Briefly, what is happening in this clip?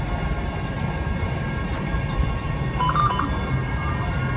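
Steady low rumble of background noise at an empty railway platform.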